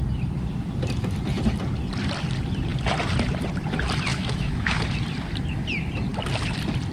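Steady low wind and water rumble around a small aluminum jon boat, with short irregular splashes as a hooked catfish thrashes at the surface.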